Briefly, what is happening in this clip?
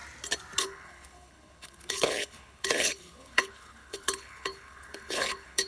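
Metal slotted spoon stirring sliced onions in an earthenware clay pot, with irregular scrapes and clinks of metal on the pot, some ringing briefly. A faint sizzle of onions frying in hot coconut oil runs underneath.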